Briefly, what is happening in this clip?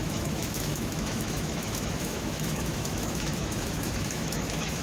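Steady rain: an even hiss with many small raindrop ticks scattered through it.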